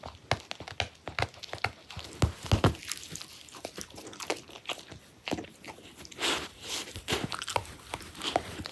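A dachshund chewing and gnawing on a plush corduroy toy: irregular crunching clicks of teeth with short rustles of fabric, the sharpest click about two and a half seconds in.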